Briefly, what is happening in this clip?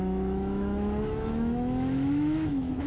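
The Toyota Soarer's 2JZ single-turbo straight-six is heard from inside the car, running steadily at constant revs.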